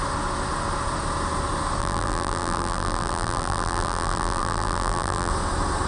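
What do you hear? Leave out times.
Single-engine light aircraft's piston engine and two-blade propeller running steadily in cruise, heard from inside the cockpit as an even low hum with a thin steady tone over it.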